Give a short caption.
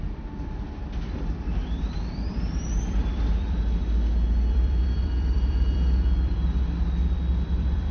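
Volvo B7RLE bus's turbocharger whistling over the low drone of its diesel engine, heard from inside the passenger saloon.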